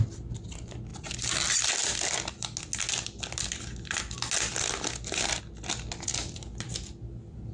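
A foil trading-card booster pack being torn open and crinkled by hand. The loudest tear comes about one and a half seconds in, followed by irregular crinkling of the wrapper that dies down near the end.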